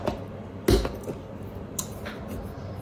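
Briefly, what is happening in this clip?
Steel pincers clicking and knocking against the nailed heel seat of a leather boot: a few sharp, irregularly spaced clicks with quiet between them.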